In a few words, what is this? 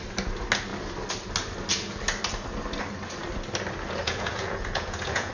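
footsteps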